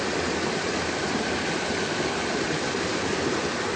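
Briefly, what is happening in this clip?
Steady rushing of a mountain creek tumbling over boulders.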